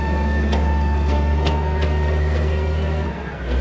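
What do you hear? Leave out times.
Lonking 7-ton diesel forklift engine running as the truck drives and maneuvers. A high whine rides over the low engine drone and slides in pitch with the revs.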